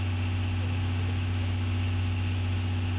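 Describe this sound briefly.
Steady low hum of an idling diesel engine at a railway station.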